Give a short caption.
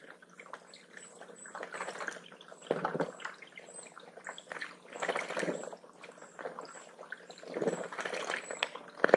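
A small songbird bathing in a shallow pond.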